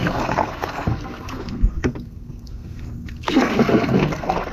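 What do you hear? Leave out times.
Canoe paddle strokes pulling through calm lake water.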